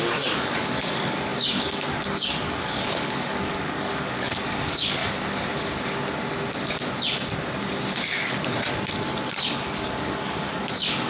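Short, high chirps of a small bird repeating about once a second, over a steady low hum. A few sharp clicks come late on.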